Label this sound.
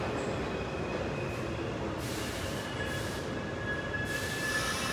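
subway train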